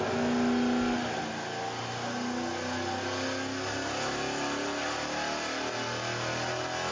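350 small-block Chevy V8 running at full load on an engine dynamometer during a power pull, its revs climbing steadily from about 3,000 toward 4,500 rpm.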